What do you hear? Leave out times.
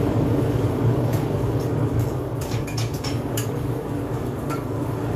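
Coal forge fire under forced air from its blower.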